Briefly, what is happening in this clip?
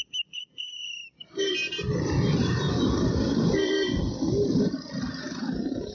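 A whistle blown in a dozen or so short, high blasts at irregular intervals, over loud heavy breathing and voices of running men.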